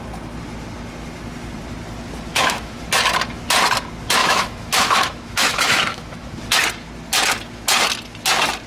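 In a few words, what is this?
blender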